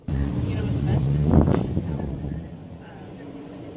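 A motor engine starts up loud just after the start, is loudest about one and a half seconds in, then drops to a lower steady level.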